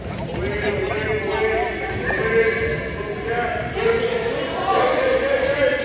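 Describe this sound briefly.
Basketball game sound in a large gym hall: a ball bouncing on the hardwood floor, with voices calling out from players and spectators throughout, the sound echoing in the hall.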